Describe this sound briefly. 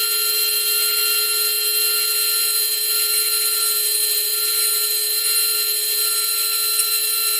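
Small high-speed electric drill with a fine bit running with a steady high whine while drilling out window holes in a model.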